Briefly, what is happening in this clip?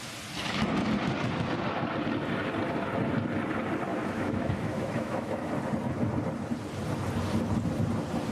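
Heavy rain pouring down steadily onto pavement and trees.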